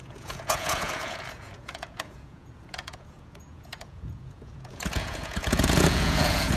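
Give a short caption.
Kick-started custom Harley-Davidson chopper's V-twin: a few short mechanical clacks.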